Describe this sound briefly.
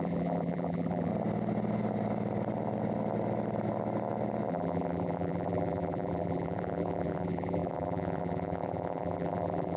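De Havilland Beaver floatplane's nine-cylinder radial engine and propeller heard from inside the cockpit.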